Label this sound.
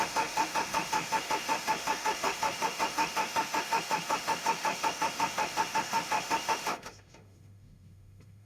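starter motor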